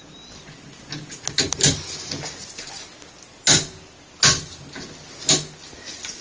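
Click-type torque wrench on an AR-15 barrel nut: a few light metal clicks about one and a half seconds in, then three sharp clicks about a second apart in the second half, the wrench breaking as it reaches its set torque of 35 ft-lbs.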